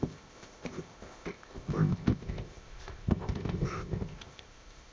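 Irregular knocks and thumps against a plastic kayak hull while a caught fish and the fishing rod are handled in the cockpit. The loudest thumps come about two seconds in and again about three and a half seconds in.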